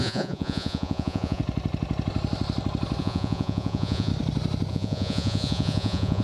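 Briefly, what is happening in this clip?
2010 Yamaha WR250R's 250 cc single-cylinder four-stroke engine revving up and down over and over under changing throttle.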